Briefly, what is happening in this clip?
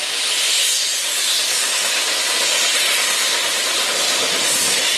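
Nickel Plate Road 765, a 2-8-4 Berkshire steam locomotive, and its passenger train heard from an open coach window: a steady rush of wheels on rail mixed with steam exhaust and hiss.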